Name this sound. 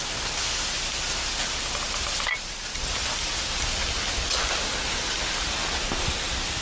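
ambience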